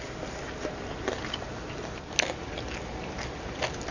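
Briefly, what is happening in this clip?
Close-up eating sounds of crispy-skinned fried chicken: crunching bites and chewing, with irregular sharp crackles of the breaded skin throughout.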